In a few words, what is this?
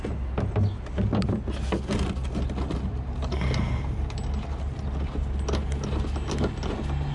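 truck trim panels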